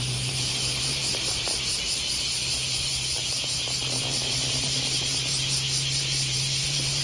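Insects calling in a dense, steady, high buzzing chorus with a fast even pulse, over a low steady hum.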